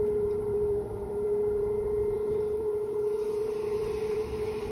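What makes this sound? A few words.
pottery wheel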